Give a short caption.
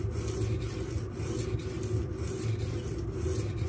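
Magnacut steel knife blade being ground in repeated back-and-forth strokes on a silicon carbide whetstone, a steady gritty rasping. The stone is drying out, so the strokes sound coarser without lubrication.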